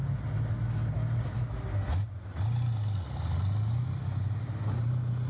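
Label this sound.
tank engine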